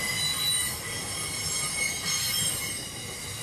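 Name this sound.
freight train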